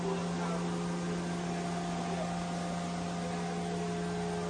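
A 2006 Mazak VCN410A vertical machining center powered up and humming steadily, with a constant low tone and a few fainter steady tones above it.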